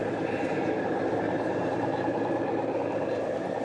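Radio-controlled Scania model truck's onboard sound unit playing a steady diesel engine running sound as the truck drives slowly.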